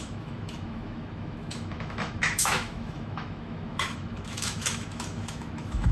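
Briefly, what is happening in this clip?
Typing on a Salamander TKL mechanical keyboard with broken-in, unlubed stock Cherry MX Brown switches and Cherry POM keycaps.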